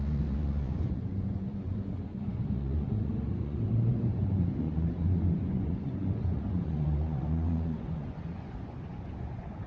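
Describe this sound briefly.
City street traffic.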